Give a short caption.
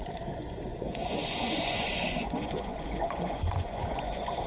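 Underwater ambience through a camera housing, muffled: a scuba diver breathing through a regulator.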